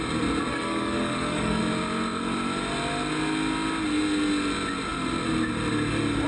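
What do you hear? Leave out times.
SK Modified race car V8 engine heard through an in-car camera at racing speed.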